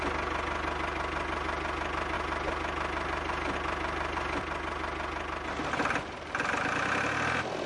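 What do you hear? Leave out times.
Tractor engine running steadily at a low, even speed, broken by a few short interruptions.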